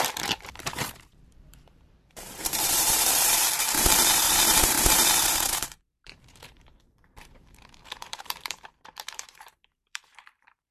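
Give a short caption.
Plastic candy wrappers being crinkled and torn open by hand, in irregular rustling bursts.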